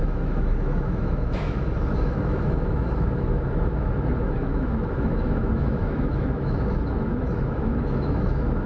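Car ferry's engines running with a steady low rumble while the ship moves through calm water, with a single sharp click about one and a half seconds in.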